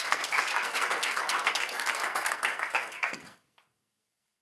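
Audience applauding, dense clapping that fades quickly to silence about three and a half seconds in.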